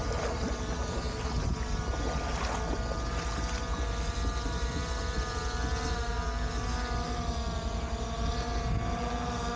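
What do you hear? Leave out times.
Skydio 2 quadcopter drone hovering overhead, its propellers giving a steady whine of several tones that waver slightly in pitch, with wind rumbling on the microphone.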